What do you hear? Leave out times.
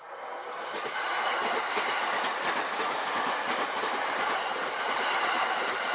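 E231 series commuter electric train passing close by at speed: a steady rush of wheels and running gear, with rapid clickety-clack over rail joints.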